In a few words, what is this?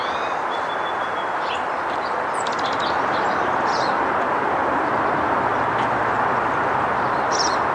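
songbird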